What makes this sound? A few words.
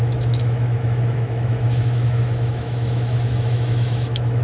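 airbrush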